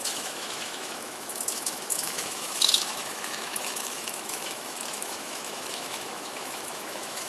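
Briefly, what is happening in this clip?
Burning magnesium shavings in a galvanized steel tub, a steady hiss with irregular surges of crackling and sputtering.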